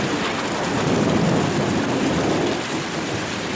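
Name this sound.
thunderstorm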